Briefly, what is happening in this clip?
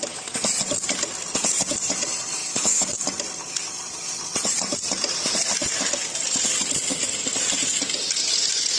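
Automatic screw feeder running: small metal screws rattle and clink continuously as they are fed, over a steady high hiss.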